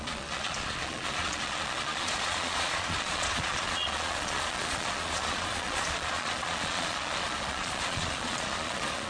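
Sand and stones pouring from a SANY hydraulic excavator's bucket into a truck bed: a steady rushing rattle dotted with stone clicks, over the low rumble of the excavator's engine. It swells a few seconds in and eases toward the end.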